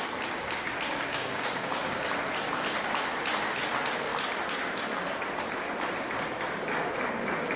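Audience applauding steadily, many hands clapping without a break.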